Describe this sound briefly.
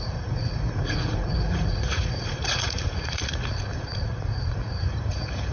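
Garden ambience: an insect chirping in a faint, regular high-pitched pulse over a low steady rumble. Two sharp clicks.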